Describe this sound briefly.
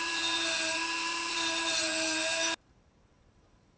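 Handheld rotary tool (Dremel type) running in short bursts. First a brief spin-up and run-down.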